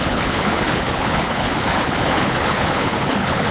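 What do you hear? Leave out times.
Heavy rain pouring onto a flooded street: a loud, steady hiss of downpour.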